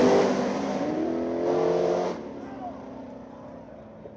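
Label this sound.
drag car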